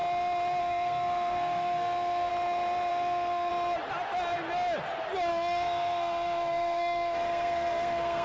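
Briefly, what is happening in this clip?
Radio football announcer's drawn-out goal scream.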